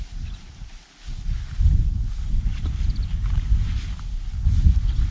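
Footsteps swishing through tall dry prairie grass, with low wind rumble on the microphone, easing off briefly a little under a second in.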